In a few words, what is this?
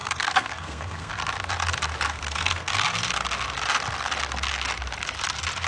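dog kibble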